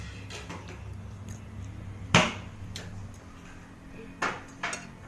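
Cutlery clinking against dishware during a meal: one sharp clink a little over two seconds in, then a few softer clicks and taps near the end, over a low steady hum.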